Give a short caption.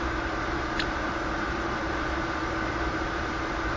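Steady hum and hiss of computer equipment, with a few faint steady whining tones.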